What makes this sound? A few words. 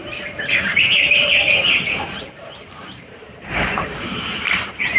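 bird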